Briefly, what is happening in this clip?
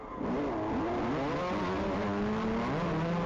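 Dirt bike engines at a cross-country race start.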